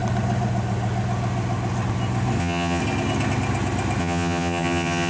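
Toyota Hilux rock crawler's engine running at low revs as the truck crawls over rock, the note getting a little louder about two and a half seconds in as a thin high whine joins it.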